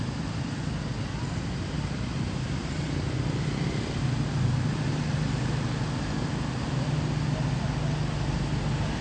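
Steady low hum of an engine running, a little stronger from about four seconds in until near the end.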